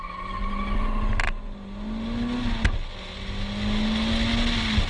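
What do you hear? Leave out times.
Turbocharged four-cylinder car launching off a drag-strip start line and accelerating flat out, heard from inside the cabin.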